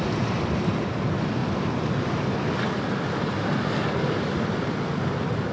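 Ocean surf on a beach: a steady rush of breaking waves, with a wave's wash swelling slightly about two and a half to three and a half seconds in.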